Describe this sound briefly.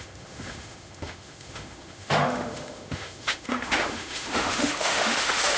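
Water running and splashing, with scattered clicks and knocks.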